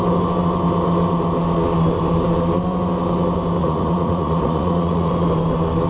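Blade 350QX quadcopter's four brushless motors and propellers humming at a steady pitch while it hovers, heard from the camera mounted on the quadcopter itself.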